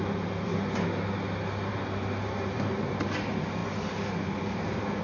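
Steady low hum of bakery machinery running, with a couple of faint light clicks.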